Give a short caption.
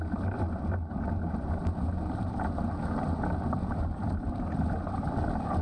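Steady rumbling noise of a Specialized Crux Elite X1 cyclocross bike being raced over a muddy course: tyres on the ground and wind on the microphone.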